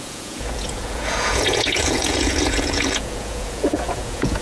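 Liquid poured from a small pot into a cup, a splashing pour lasting about two seconds, followed by a couple of faint clicks near the end.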